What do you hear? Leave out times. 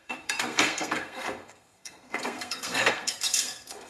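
Intermittent scraping and rubbing of steel on steel as rusty angle iron is marked out with a square on a steel bench.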